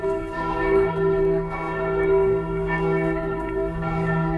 walking towards the main church doors, pushing them open to enter, lingering a little inside listening and returning in to the buzz outside; people have gathered around the fountain, in required safety distance, noon bells...
2 April 2020, ~12:00